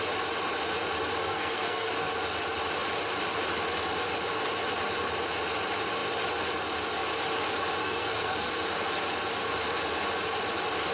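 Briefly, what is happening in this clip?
Hand-held gas torch burning steadily, its flame heating a fluxed steel part to tin it with solder.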